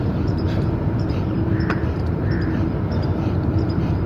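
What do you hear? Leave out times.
A man breathing rapidly and forcefully in and out through his nose in a yogic rapid-breathing exercise, over steady background noise with a faint low hum.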